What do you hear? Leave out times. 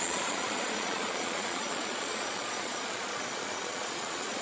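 Hoover TurboScrub carpet washer running steadily as it shampoos a rug, a continuous whooshing suction-motor noise.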